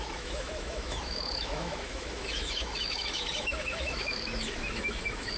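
Outdoor wildlife chorus at a waterside: birds calling, with one short high note repeating about every second and a half. A flurry of chirps comes about halfway through, followed by a quick run of evenly spaced notes, over low warbling calls.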